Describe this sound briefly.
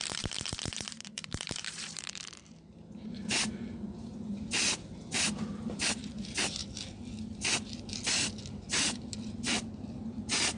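Aerosol can of grey primer spray paint: a click.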